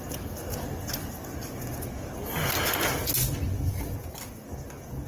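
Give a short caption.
Gloved hands working on engine parts: scattered light clicks and rustles.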